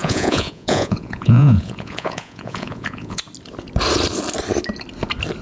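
Slurping and chewing spoonfuls of a milky cocktail with soft konjac jelly and fruit, with small spoon clicks, twice a longer noisy slurp, and a brief hummed "mm" about one and a half seconds in and another near the end.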